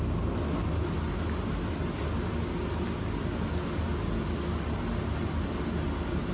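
A steady low hum with a rushing noise behind it, like a running machine, with a few faint clicks.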